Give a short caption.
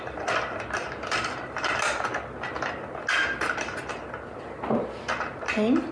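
Irregular small clicks, taps and scrapes of a square metal drive rod being slid through the plastic drums inside an aluminium shade headrail.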